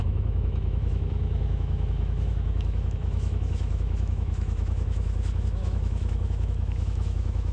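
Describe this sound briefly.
Polaris RZR Pro XP side-by-side's engine running steadily with a deep drone while under way, with scattered clattering ticks over it.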